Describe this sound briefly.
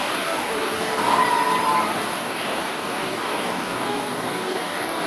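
Water spraying and splashing from a water-park play tower into a shallow pool, a steady rushing hiss.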